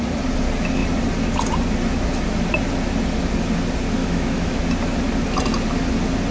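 A steady low hum of room tone, with a few faint clicks and soft squishes of a turkey baster drawing up and squirting fuel.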